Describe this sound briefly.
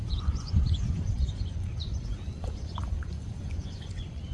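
Outdoor ambience with an uneven low rumble and many faint, short bird chirps scattered throughout.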